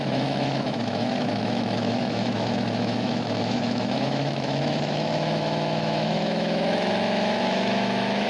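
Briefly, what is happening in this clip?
Two-wheel-drive pulling truck's engine under load through a pull against a weight-transfer sled.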